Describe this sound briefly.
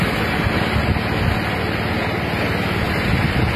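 Steady wind noise on the microphone with surf washing on the shore.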